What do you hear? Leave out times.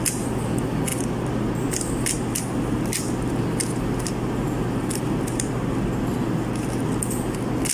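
A 3x3 Rubik's cube being turned one-handed: irregular small plastic clicks and clacks as its layers turn.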